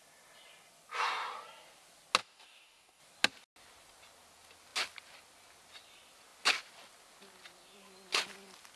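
A short rushing noise about a second in, then about six sharp, single knocks spaced a second or two apart.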